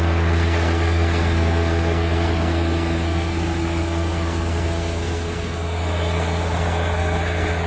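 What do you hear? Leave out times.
John Deere 1025R compact tractor's three-cylinder diesel engine running steadily while it drives a PTO-powered lawn sweeper through leaves.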